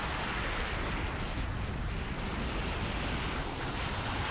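Strong wind buffeting the microphone, a loud steady deep rush, mixed with surf washing up on the beach.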